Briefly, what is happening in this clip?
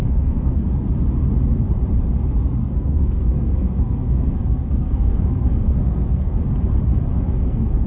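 Steady low rumble of a vehicle's engine and tyres while driving through a road tunnel, heard from inside the cabin.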